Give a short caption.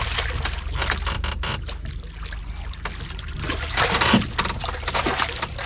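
Splashing and knocks around a fishing canoe as a hooked pacu is played and brought in on a light rod, over a steady low rumble.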